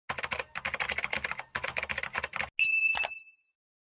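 A quick run of typing clicks, keys pressed in rapid bursts for about two and a half seconds, then a single bright bell ding near the end that rings out and fades within a second.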